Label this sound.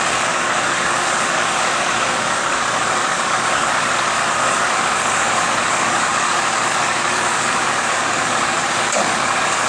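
truck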